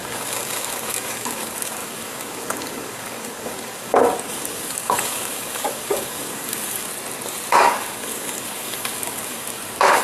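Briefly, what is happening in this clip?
Raw grated-potato pancake batter frying in hot oil, a steady sizzle. Over it, sharp clinks and scrapes of a metal spoon against the bowl and pan as batter is spooned in.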